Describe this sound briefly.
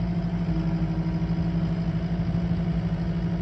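Takeuchi TL8 compact track loader's diesel engine running steadily.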